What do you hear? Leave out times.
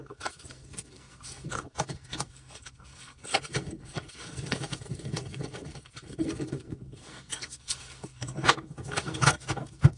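Irregular clicks, taps and short scrapes of metal shower-valve trim parts (the escutcheon plate and handle) being handled and pushed onto the valve stems by hand, over a faint steady low hum.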